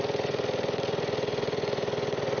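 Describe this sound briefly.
Minibike's small engine running while riding.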